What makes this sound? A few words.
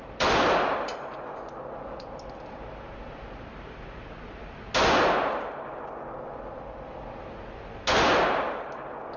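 pistol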